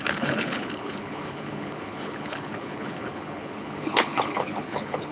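Handling noise as the painting board is turned around on the work table: two bursts of quick clicks and scrapes, one just after the start and a louder one about four seconds in.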